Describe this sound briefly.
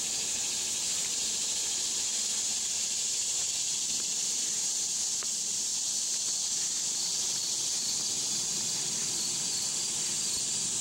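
A steady, high-pitched chorus of insects.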